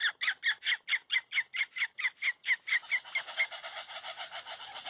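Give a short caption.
A group of aracuãs (chachalacas) calling in chorus.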